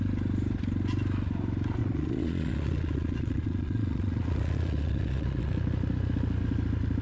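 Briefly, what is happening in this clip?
X-Pro Titan 250cc dirt bike's single-cylinder four-stroke engine running steadily under way.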